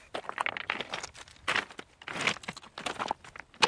Soundscapes > Nature
Footsteps recorded on pebbles at Ushant, recorded with a Zoom H4N Pro